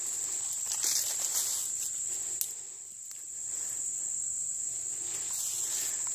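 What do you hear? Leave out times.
Insects trilling in one steady high pitch, with scattered short rustles of dry pine needles and leaves as someone shifts on the forest floor.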